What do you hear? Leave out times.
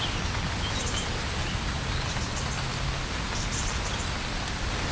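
Steady rain falling and pattering, with a few short faint high bird calls now and then.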